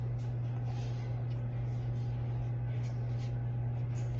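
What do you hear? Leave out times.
Silicone pastry brush stroking oil onto breaded fish patties on parchment paper, giving soft scratchy brushing and paper rustles now and then, over a steady low hum.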